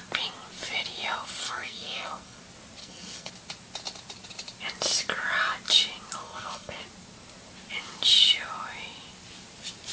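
A woman whispering softly and close to a binaural microphone, with a few short, faint clicks between phrases.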